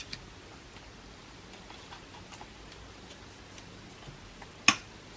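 Tarot cards handled by hand: a few faint clicks, then one sharp click a little past halfway, with a softer one just after.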